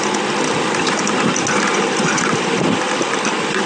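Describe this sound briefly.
Irregular small clicks and rustles of hands handling Sony MDR-ZX110A headphones and their ear cushions, over a steady mechanical hum of several fixed tones.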